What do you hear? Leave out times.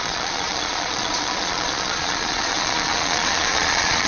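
Heavy diesel timber trucks' engines running as they drive along a dirt forest track. The first grows louder as it comes close and passes.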